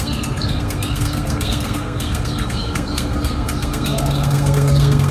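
A spoon stirring milk in a glass mason jar, clicking against the glass in quick irregular knocks, with small birds chirping in the background. A low hum comes up about three and a half seconds in.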